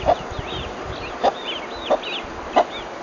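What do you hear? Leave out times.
Chicks peeping rapidly and continually in short high notes, with a hen's soft clucks now and then.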